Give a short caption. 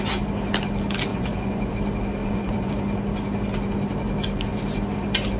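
A deck of tarot cards being shuffled by hand: a long run of light card flicks and snaps, irregularly spaced, over a steady low hum.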